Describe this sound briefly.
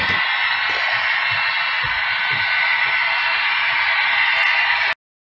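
HO-scale model diesel locomotives pulling a long freight train around a helix: a steady running hiss of motors and metal wheels on rail, growing gradually louder as the train nears.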